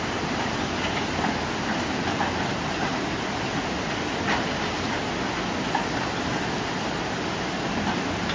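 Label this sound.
river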